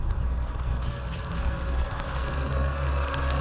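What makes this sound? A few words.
RC boat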